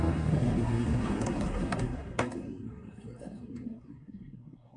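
Low rumble of a passing vehicle that dies away about two seconds in, followed by a single sharp tap as a wooden ruler is laid down on the fabric.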